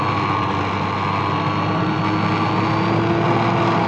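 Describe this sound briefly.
Motor and propeller of a radio-controlled model airplane, heard from the onboard camera, running steadily in flight. The pitch drifts slightly up and down as the throttle and airspeed change.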